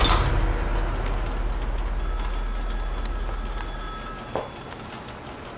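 A low rumble fading away after a loud hit at the start, then a phone ringing quietly for about two seconds, cut off by a single click.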